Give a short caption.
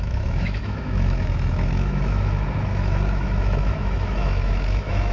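Heavy diesel engines working. First a JCB 3DX backhoe loader runs with scattered knocks as it digs and dumps soil. After a brief drop-out, the four-cylinder diesel of a Mahindra 575 DI tractor pulls a fully loaded trolley.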